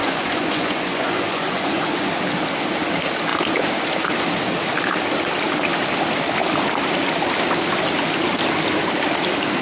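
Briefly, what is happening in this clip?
Shallow river water running steadily over a rocky bed, an even rushing.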